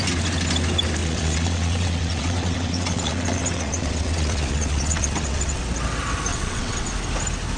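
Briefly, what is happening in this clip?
A 1974 Jeep's engine running, heard from inside the cab.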